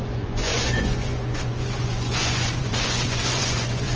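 Rustling and handling noise while searching for a bag, with the camera jostled against clothing and a knock about a second in, over a steady low hum.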